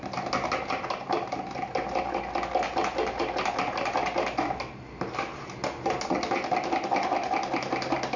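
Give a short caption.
Fork beating a milky liquid mixture in a tall plastic measuring cup: a fast, steady clicking of metal against plastic.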